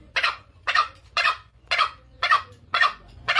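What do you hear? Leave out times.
Green junglefowl call played as a hunting lure to draw in males.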